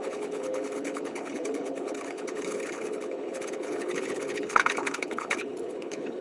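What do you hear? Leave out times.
Steel bracket being handled and test-fitted against a car's front-end radiator support.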